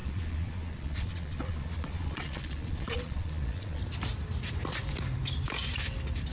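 Tennis rally: sharp pops of racket strings striking the ball and the ball bouncing on the hard court, several over a few seconds, the loudest about two and a half seconds in with a brief ring. Shoes shuffle on the court between shots.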